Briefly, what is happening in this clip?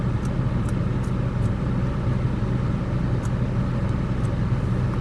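A vehicle engine idling with a steady low hum.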